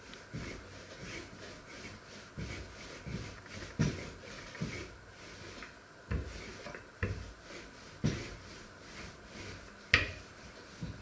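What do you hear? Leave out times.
Wooden rolling pin rolling out dough on a floured wooden worktop.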